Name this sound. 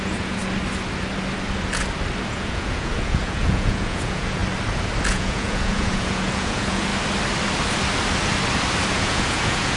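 ambience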